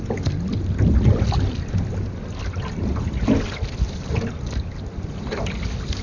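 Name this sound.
canoe paddle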